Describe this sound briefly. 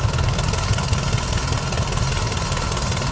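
Large vintage farm tractor's engine running steadily under load as it pulls a plow past at close range.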